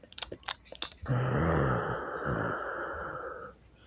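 A few light clicks, then a person's long breathy exhale, like a drawn-out sigh, lasting about two and a half seconds and stopping well before the end.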